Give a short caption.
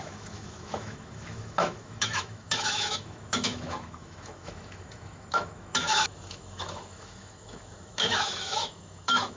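Utensil stirring greens in a pot of hot broth, knocking and scraping against the pot a dozen or so times over a faint simmering hiss.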